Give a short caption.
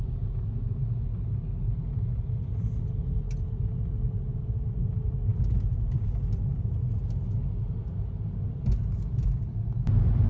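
Steady low road and engine rumble heard from inside a moving car's cabin.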